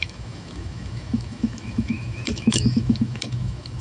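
Small screwdriver working a tiny screw in a plastic battery tester: faint light ticking as the tip turns and scrapes, with a few sharp clicks between two and a half and three and a half seconds in.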